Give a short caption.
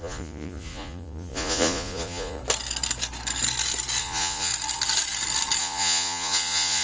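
Mousetrap car with paper-plate drive wheels rolling, its axles and wheels clicking and rattling.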